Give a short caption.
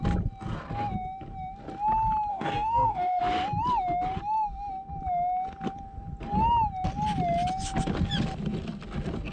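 Minelab gold detector's audio tone, a steady hum that warbles up in pitch again and again as the coil sweeps over a buried target, the signal of a nugget in the hole. Scattered scrapes and knocks and a low rumble underneath.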